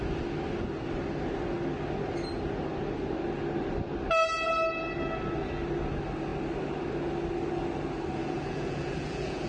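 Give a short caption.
Passenger train rolling slowly through the station, a steady rumble of wheels and coaches.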